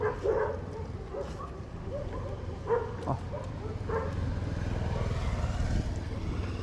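Road traffic running past, with a vehicle passing close about four and a half to five and a half seconds in. Short yelping animal calls come several times in the first half.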